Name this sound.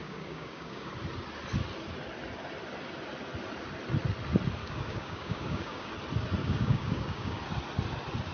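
wind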